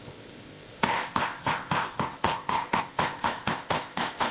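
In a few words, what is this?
knife chopping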